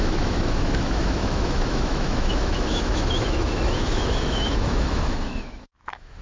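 Steady rushing of water pouring over a river weir's spillway gates, a continuous noise with a deep rumble underneath. It cuts off abruptly about six seconds in, leaving a much quieter background.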